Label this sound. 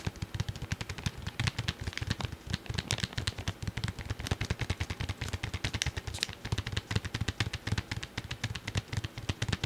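tapping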